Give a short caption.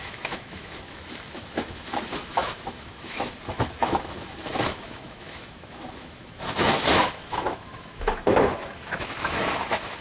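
Plastic bag crinkling and rustling as a fog machine is pulled out of it, with scattered handling clicks.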